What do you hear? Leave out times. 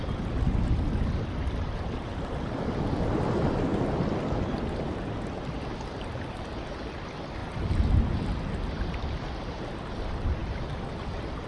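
Rough sea surf breaking over rocks.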